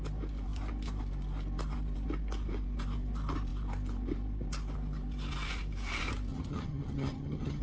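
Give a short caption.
Refrozen freezer frost being bitten and chewed: a run of crackling crunches.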